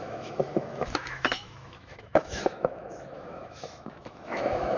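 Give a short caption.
Skateboard wheels rolling on concrete, with repeated sharp clacks of the board popping and landing.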